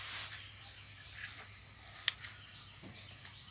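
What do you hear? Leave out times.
Steady high-pitched chorus of insects.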